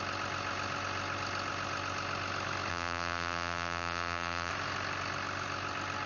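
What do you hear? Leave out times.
Caterpillar M316D wheeled excavator's six-cylinder C6.6 ACERT diesel idling steadily, heard close to the open engine bay.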